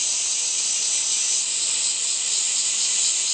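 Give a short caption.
Steady chorus of insects shrilling: a high continuous hiss with a fast, even pulsing rhythm beneath it.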